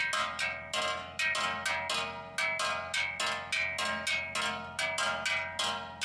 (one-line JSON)
{"title": "Playa Ancha - Gas Seller Percussion", "date": "2015-12-01 12:00:00", "description": "Gas Seller are doing percussion at the back of the truck to announce he is passing by.\nRecorded by a MS Schoeps CCM41+CCM8", "latitude": "-33.03", "longitude": "-71.64", "altitude": "150", "timezone": "America/Santiago"}